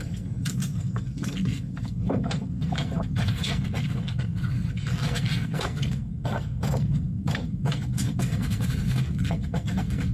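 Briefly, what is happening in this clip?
Quilted insulated window panel being pressed onto a van's rear door: fabric rustling and brushing, with a run of irregular soft clicks and taps as its magnetic edge strips catch on the door. A steady low rumble runs underneath.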